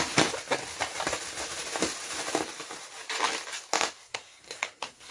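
Clear inflated plastic air-cushion packing bag being squeezed and crumpled by hand: a dense, irregular run of crinkles and crackles.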